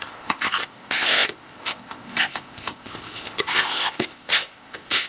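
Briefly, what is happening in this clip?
Steel brick trowels scraping and slapping mortar on a plastic spot board, and bricks being tapped down into their mortar bed, in a steady run of irregular sharp scrapes and knocks. A faint low hum runs underneath.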